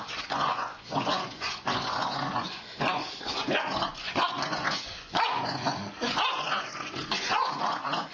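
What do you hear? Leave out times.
St. Bernard puppy play-growling almost without pause, with short barks mixed in, as it wrestles in mock toughness rather than real aggression.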